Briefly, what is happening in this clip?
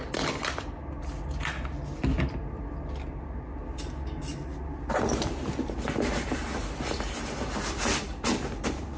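Handling noises: scattered clicks and rustles as a plastic supplement bottle is handled and a fabric backpack is opened and packed.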